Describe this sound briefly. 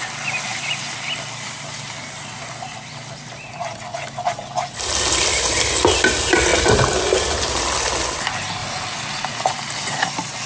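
Masala and mutton cooking in a nonstick kadai, with a spatula stirring and scraping through the gravy.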